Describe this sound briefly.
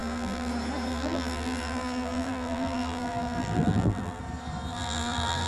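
Radio-controlled model racing boat engine running at high revs on the water, a steady high-pitched whine whose pitch drifts up and down as it runs.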